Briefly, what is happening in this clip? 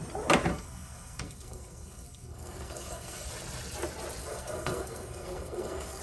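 Water from a sink sprayer hose spraying and splashing inside a plastic tub as it is rinsed out, over the running faucet.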